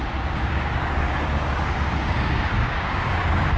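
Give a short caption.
Road traffic.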